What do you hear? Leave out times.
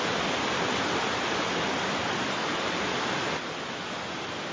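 Steady rush of a waterfall and water pouring over rocks.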